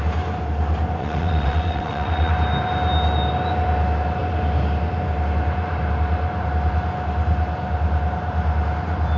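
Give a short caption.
Montana Rail Link diesel locomotives working under load to get a stopped freight train moving again.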